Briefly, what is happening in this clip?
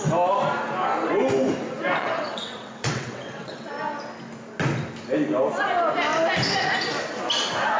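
A volleyball being struck during a rally in a gymnasium.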